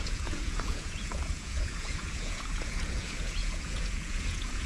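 Wind rumbling on the microphone outdoors, with a faint steady hiss and a few small, scattered ticks.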